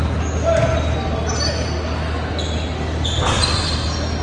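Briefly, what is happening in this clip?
A basketball being dribbled on a hardwood gym floor, with sneakers squeaking in short high chirps and players' and spectators' voices calling out, all echoing in a large gym over a steady low hum.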